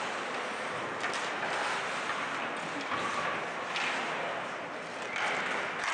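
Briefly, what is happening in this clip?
Ice hockey in play: skate blades scraping across the ice, with several sharp knocks of sticks and puck against the boards.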